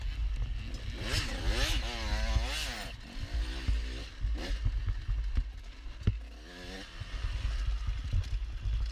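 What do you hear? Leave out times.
Super Mini motocross bikes racing: engines revving up and down.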